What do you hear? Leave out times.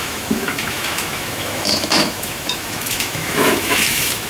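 Raw ground beef being handled by hand on a wooden cutting board and put into an earthenware bowl: soft scattered squishes and taps, with one louder thump late on.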